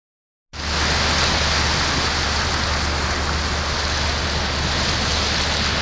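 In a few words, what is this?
ambient noise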